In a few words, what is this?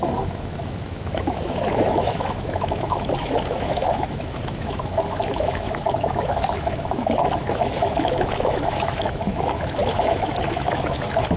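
water lapping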